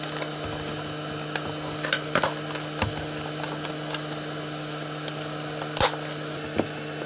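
Scattered clicks and knocks of a black plastic calculator case being pressed together and handled on a workbench, with a few clicks about two seconds in and one sharper, louder click about five and a half seconds in. A faint steady mains hum runs underneath.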